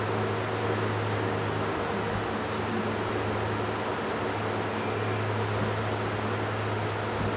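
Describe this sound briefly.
Steady room noise: a constant low hum with an even hiss underneath, unchanging throughout.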